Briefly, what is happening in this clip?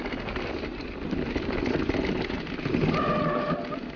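Nukeproof Megawatt electric mountain bike descending a rough dirt-and-stone trail: continuous rumble of the tyres with rattling and clattering from the bike over the bumps.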